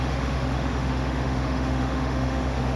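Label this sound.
tractor engine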